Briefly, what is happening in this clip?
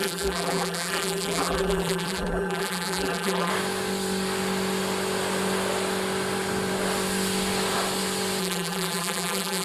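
A motor running with a steady, unchanging hum, under a rushing hiss that swells and fades.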